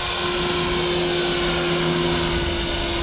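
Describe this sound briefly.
Walkera V450D03 electric RC helicopter in flight.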